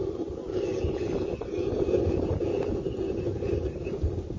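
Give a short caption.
A man's voice carried over a public-address loudspeaker, with wind rumbling on the microphone.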